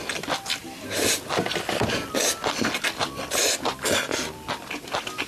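Slurping up mouthfuls of stir-fried instant noodles and chewing, in quick irregular bursts of slurps and mouth clicks.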